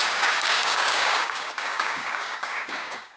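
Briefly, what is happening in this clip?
Congregation applauding.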